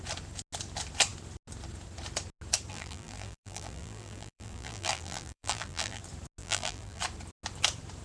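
Plastic 3x3 Rubik's cube being turned rapidly by hand during a speed solve, its layers clicking and clacking in quick irregular runs. A steady low hum sits underneath, and the audio cuts out briefly about once a second.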